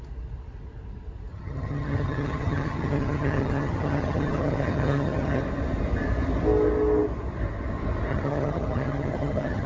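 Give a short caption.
Running noise of a moving Amtrak train heard from on board.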